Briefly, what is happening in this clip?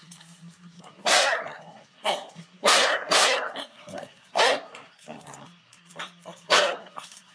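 Puppies barking: about six loud, sharp barks spread through, with smaller yaps and light clicks and scuffles between them, over a steady low hum.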